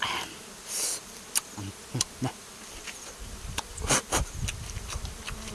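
Honeybees buzzing steadily around a freshly cut honeycomb, mixed with wet mouth clicks and slurps of someone biting and sucking honey from the raw comb; the loudest slurps come a little before four and a half seconds in.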